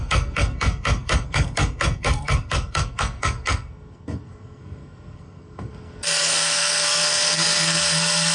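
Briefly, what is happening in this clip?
Hand-tool and power-tool work on a brass axe head and its wooden handle.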